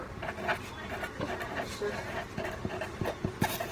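Black marker drawing on a sheet of paper on a table close to the microphone, with a few soft taps, under faint voices.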